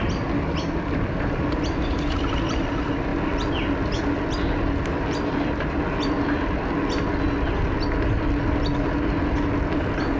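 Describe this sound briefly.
Birds chirping with many short calls over a steady low hum and rumble.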